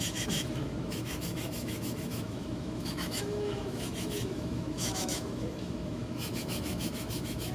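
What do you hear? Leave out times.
Hand nail file rasping back and forth across powder-coated coffin-shaped nails in repeated short bursts of quick strokes, roughing in their shape. A low steady hum runs underneath.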